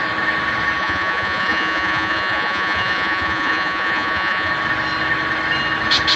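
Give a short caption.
Steady idling sound from an HO-scale Amtrak locomotive model standing at a station stop, an even hum and hiss with a few steady tones and no change in pitch.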